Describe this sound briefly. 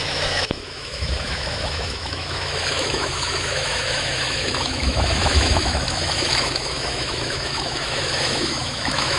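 Remora Solo rotary hull-cleaning brush spinning at the waterline, churning and splashing water against the boat's hull as it scrubs off slime and moss.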